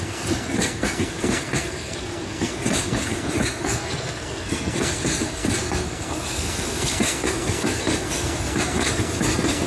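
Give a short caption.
Freight train of open gondola wagons rolling past at close range: a steady rumble with the wheels clacking over the rail joints, often in quick pairs.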